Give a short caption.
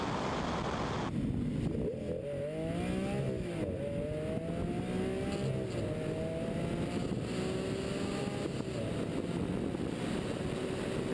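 Lamborghini Aventador's V12 pulling at around 200 mph, its note climbing slowly under a heavy rush of wind and road noise.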